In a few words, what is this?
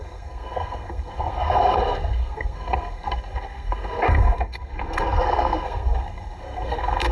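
sailboat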